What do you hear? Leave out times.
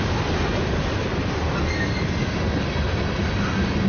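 Freight cars of a long mixed train rolling past close by: a steady loud rumble of wheels on rail with clicks over the joints.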